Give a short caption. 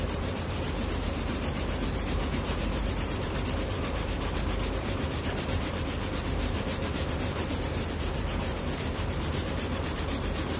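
Coloured pencil scratching on paper in rapid back-and-forth shading strokes, colouring in an area of a drawing.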